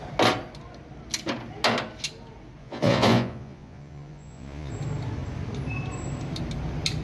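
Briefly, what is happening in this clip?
Metal clicks and clacks of a rusty 1911 .45 pistol being taken apart by hand, as the slide, recoil spring and guide rod come off the frame. The parts knock against a plastic tray.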